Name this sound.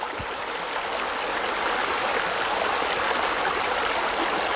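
running water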